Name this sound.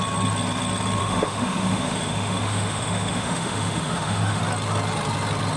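electric winch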